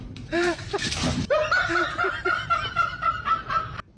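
A person laughing in a rapid string of short bursts, starting about one and a half seconds in and cutting off suddenly at the end.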